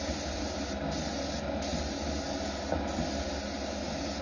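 An airbrush spraying thinned paint, a steady airy hiss with a few brief dips as the trigger is eased between passes. It is laying down dark grey weathering for tire wear and oil on a model road.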